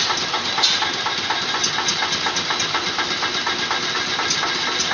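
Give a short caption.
Several vintage stationary engines running together.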